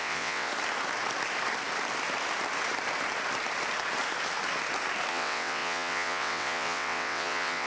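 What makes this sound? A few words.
applause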